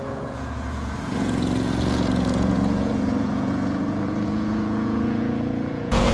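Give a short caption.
Fox Body Mustang road-race car's engine under hard acceleration on track. It is first heard from trackside, rising in pitch.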